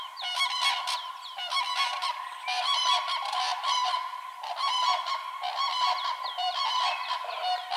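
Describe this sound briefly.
Common cranes (Grus grus) calling: a few quiet calls.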